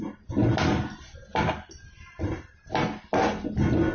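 A metal ladle scraping and clinking against a metal kadai while stirring lumps of jaggery in a little water to melt them into syrup. Sharp knocks come about once a second, irregularly, with softer scraping between.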